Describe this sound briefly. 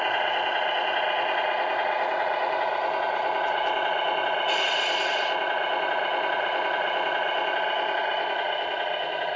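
Tamiya Scania R470 model truck's sound unit playing a steady diesel-engine idle through its small speaker.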